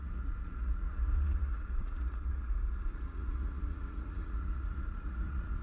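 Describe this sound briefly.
Honda motorcycle's engine running at steady riding speed over a gravel track, its pitch rising and falling slightly, under a heavy low rumble of wind and road noise on the microphone.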